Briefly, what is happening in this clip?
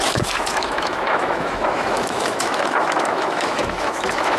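Wind noise on the microphone and water washing against a kayak's hull, with several sharp knocks.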